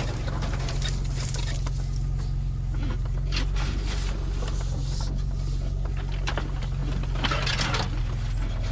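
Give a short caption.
Mitsubishi Pajero's 3-litre V6 engine running steadily as the 4x4 drives slowly off-road through brush.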